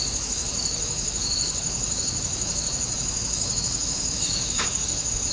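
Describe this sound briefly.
Insects chirping in a steady chorus.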